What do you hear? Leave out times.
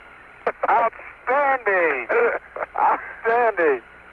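Steady hiss of the Apollo lunar-surface radio link, narrow and tinny, with a few faint clicks.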